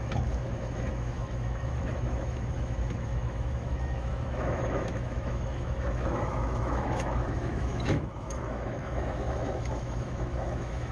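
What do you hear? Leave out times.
Oxy-acetylene torch flame burning steadily, a constant low rumble with a hiss, while brazing a Danfoss thermostatic expansion valve joint, with a few light clicks.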